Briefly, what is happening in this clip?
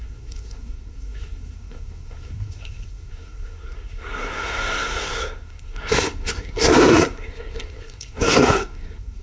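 A person eating and slurping instant noodles.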